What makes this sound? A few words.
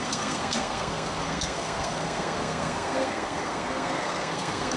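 starting pistol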